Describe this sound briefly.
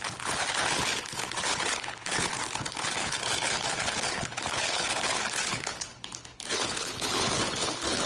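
Crinkle-cut paper shred and its plastic bag crinkling and rustling as handfuls are pulled out and dropped into a cardboard gift box.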